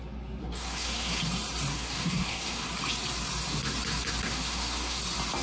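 Bathroom sink faucet turned on about half a second in, water running steadily into the basin, then shut off near the end. A few sharp clicks about three and a half seconds in.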